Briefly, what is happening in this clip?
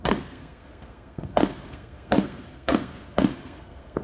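Fireworks going off in the distance.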